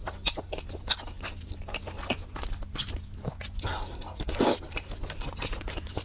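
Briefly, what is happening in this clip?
Close-miked eating of noodle soup.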